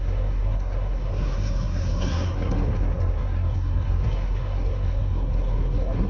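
Boat's outboard motor running steadily, a low rumble with a faint steady hum. About one and a half seconds in there is a brief high-pitched hiss lasting about a second.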